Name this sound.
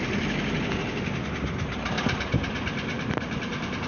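car horn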